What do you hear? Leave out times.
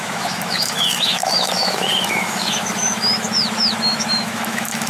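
Birds chirping in short repeated phrases over a steady rush of flowing water, with a few sharp clicks and splashes of liquid being poured.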